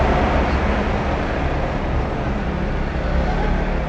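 Low rumble of passing street traffic, easing off slightly.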